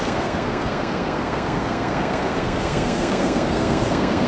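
Ocean surf breaking and washing up the beach, a steady rushing wash that swells a little about two and a half seconds in, with some wind on the microphone.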